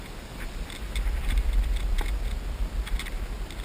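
Low wind rumble on the microphone that swells about a second in, with scattered faint clicks and ticks.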